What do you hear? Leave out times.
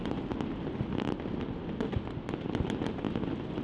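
Aerial fireworks going off in quick, irregular succession: many sharp pops and crackles over a continuous low rumble.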